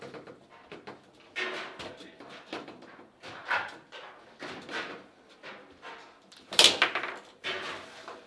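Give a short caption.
Table football in play: irregular sharp knocks and clacks as the ball is struck by the rod figures and bounces off the table.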